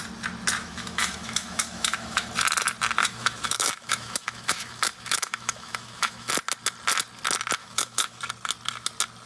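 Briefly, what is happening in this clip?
Portable EDM machine's electrode sparking against a steel bolt under coolant water at full power: irregular sharp crackling snaps that grow denser as the cut goes on, over a steady low hum.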